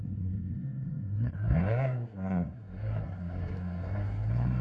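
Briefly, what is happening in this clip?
Straight-piped exhaust of a B6 Audi A4 2.7T, the engine idling between revs.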